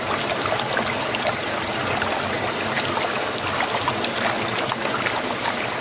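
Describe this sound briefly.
Muddy water swirling in a whirlpool: a steady rushing gurgle with many small splashes and ticks.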